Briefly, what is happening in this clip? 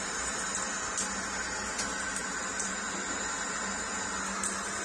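Steady rush of running water in a small tiled room, with a low steady hum under it.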